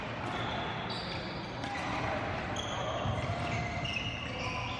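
Badminton doubles rally on an indoor court: shoes squeaking on the court floor again and again, a few sharp pops of rackets hitting the shuttlecock, and chatter from players on other courts.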